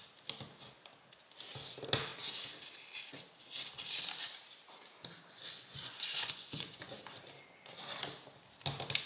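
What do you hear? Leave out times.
A sheet of origami paper being folded and pressed into creases by hand: irregular rustles and crinkles of the paper with fingers sliding along the folds.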